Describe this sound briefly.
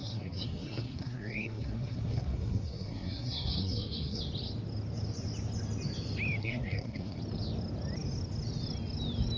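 Outdoor ambience: an insect trilling continuously at a high pitch, with bird chirps and short trilled calls scattered over it, above a low steady rumble.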